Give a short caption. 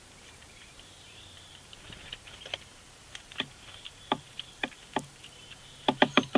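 Small birds pecking at the dry sticks of a large nest.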